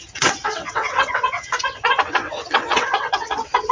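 A flock of Egyptian Fayoumi hens clucking, many short calls overlapping. The keeper takes this 'kor kor' calling for a sign that the hens are ready to start laying. A single sharp tap sounds about half a second in.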